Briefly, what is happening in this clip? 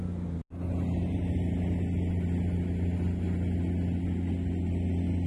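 XCMG XE470D crawler excavator's diesel engine running steadily close by, a constant low hum.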